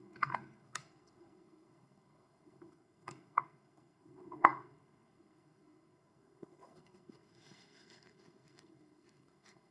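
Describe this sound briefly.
Light metallic clicks from an LGA1150 CPU socket as its retention lever is unhooked and lifted, the load plate swung open and the Intel Core i7-4790 taken out.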